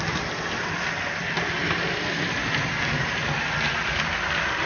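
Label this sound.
model train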